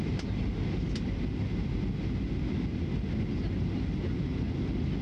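Steady low rumble of a jet airliner's engines and airflow, heard inside the passenger cabin during the descent to land, with a couple of faint clicks in the first second or so.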